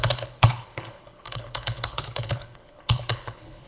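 Computer keyboard being typed on: quick, irregular keystroke clicks in short runs with brief pauses between them, as login details are entered.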